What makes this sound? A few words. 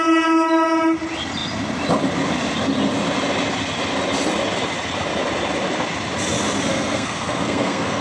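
train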